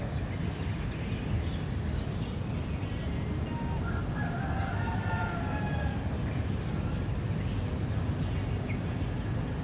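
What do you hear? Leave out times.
Several birds calling and chirping in short, scattered phrases over a steady low background rumble, with a thin, steady high-pitched drone.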